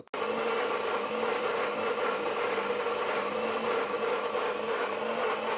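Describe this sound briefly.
Electric mixer grinder blending spinach leaves.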